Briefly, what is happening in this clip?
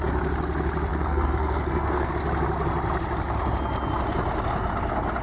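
Class 37 diesel locomotive 37425's English Electric engine running under power as it moves off with the test train.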